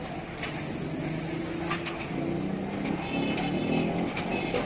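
Busy street traffic, mostly motorcycle engines running and passing, with a few short clicks.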